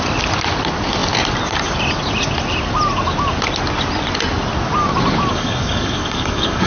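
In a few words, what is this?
bird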